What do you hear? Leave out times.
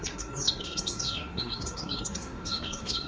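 Six-month-old European goldfinch singing in a cage: rapid, jumbled twittering phrases of high chirps and trills, four or five bursts with short pauses between them.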